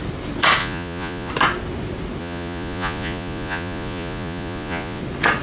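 Plastic coffee capsule being cut and pried open with a knife blade, giving sharp cracking clicks: a loud one a little under half a second in, another about a second later and a third near the end, with a few light ticks between.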